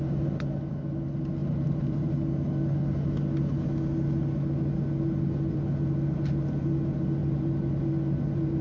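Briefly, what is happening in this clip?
Boeing 737-600 cabin noise on the ground: its CFM56-7B jet engines at idle and the air-conditioning make a steady, loud hum with two low droning tones, unchanging throughout, as heard inside the cabin.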